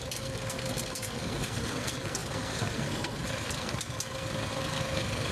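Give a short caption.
Tractor diesel engine running steadily to drive a trailer-mounted mustard oil expeller as it presses mustard seed, with the machine's steady mechanical hum.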